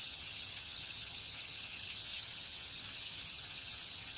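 Insects chirping in a steady, evenly pulsing high trill, a continuous wild-insect chorus such as crickets.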